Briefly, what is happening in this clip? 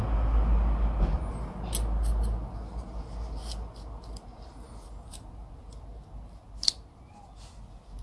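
Small metal clicks and scrapes from an IMCO Triplex Super 6700 lighter being handled, its insert slid out of the case and back in. There are a dozen or so separate sharp clicks.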